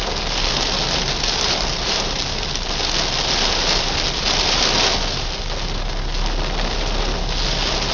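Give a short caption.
Heavy rain pattering steadily on a car's roof and windshield, heard from inside the cabin, with a steady low rumble of the moving car underneath.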